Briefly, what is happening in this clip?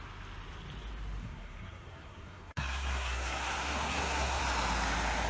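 Outdoor winter street ambience: a steady hiss over a low rumble.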